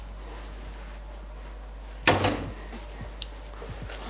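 A stainless steel pot set down with a single loud knock about two seconds in, then faint handling sounds of hands working dough on a floured wooden board, over a steady low hum.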